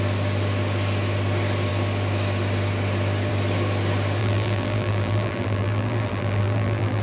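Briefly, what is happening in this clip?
Large aquarium's air pump and filtration equipment running: a steady low hum with fainter higher tones and a light hiss.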